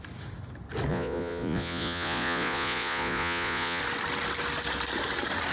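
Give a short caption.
Water and gravel slurry pouring and splashing down the sluice of a homemade bucket highbanker.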